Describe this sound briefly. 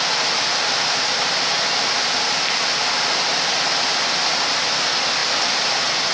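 Steady, even hiss of background noise.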